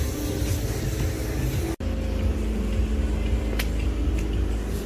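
Steady low rumble with faint steady tones above it; the sound drops out completely for an instant about two seconds in.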